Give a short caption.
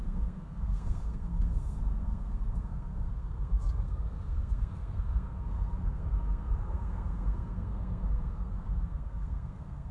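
A car driving through city streets, heard as a steady low rumble of road and engine noise.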